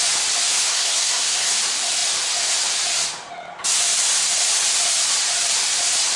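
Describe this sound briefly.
Spray gun spraying plaster onto a wall.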